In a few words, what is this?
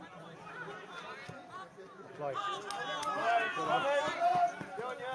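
shouting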